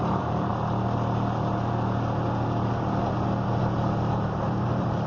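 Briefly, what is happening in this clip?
Packer 750 horizontal grinder's engine running steadily.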